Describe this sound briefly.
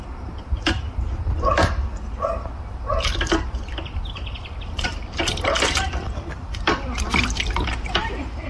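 Quaker parrot (monk parakeet) bathing in a tub of water, splashing and shaking its wings: irregular splashes and drips.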